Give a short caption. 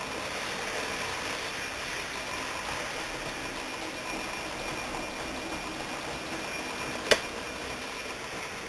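Model train running along the layout's track, passing through.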